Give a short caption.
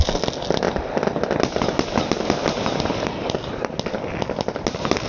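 Fireworks going off.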